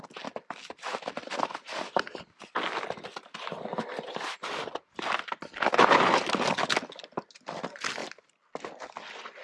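Footsteps crunching through fresh snow, an uneven run of crunches and scuffs that grows loudest about five and a half to six and a half seconds in.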